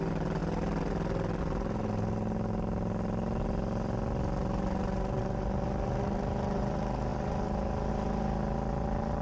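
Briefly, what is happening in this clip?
Triumph Scrambler's parallel-twin engine pulling under way.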